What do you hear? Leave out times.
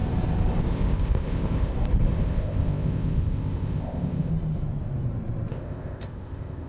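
Alpine A110's turbocharged 1.8-litre four-cylinder engine running hard at high revs, heard from inside the cabin, with its pitch stepping at gear changes: up as far as fifth gear.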